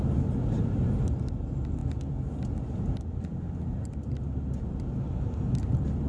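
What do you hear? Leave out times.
Car engine and road noise heard from inside the cabin while driving: a steady low rumble, with small clicks now and then.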